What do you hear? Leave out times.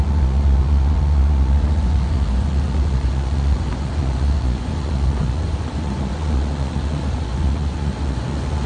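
Cabin noise of a light aircraft in flight with its doors off: a loud, steady engine drone with wind rushing through the open cabin.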